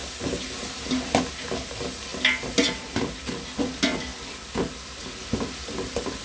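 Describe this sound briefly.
Sliced onions and green chillies sizzling in hot ghee and oil in a metal pot, stirred with a slotted metal spatula that scrapes against the pot in irregular strokes.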